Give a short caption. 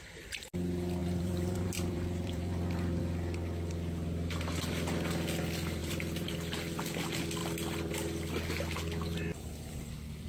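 Shallow stream water trickling and sloshing around hands as a small trout is held and let go, with scattered sharp clicks and splashes.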